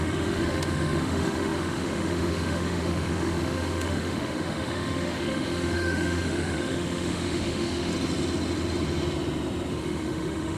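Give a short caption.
Kubota DC-93 rice combine harvester's diesel engine running steadily as the machine drives and cuts across the field. It makes a constant drone that grows slightly fainter as it moves off.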